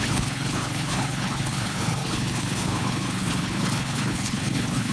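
Small motorcycle engine of a three-wheeled mototaxi running steadily under way, heard from inside the passenger cab.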